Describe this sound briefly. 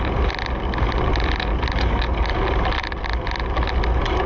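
Wind buffeting the microphone of a bike-mounted action camera while riding, with tyre rumble on pavement and frequent clicks and knocks from the bike over bumps.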